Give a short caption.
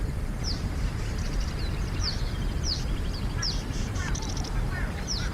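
Wild birds calling: many short, high, falling chirps repeated over and over.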